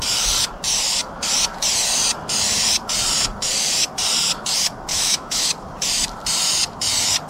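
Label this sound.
spray paint can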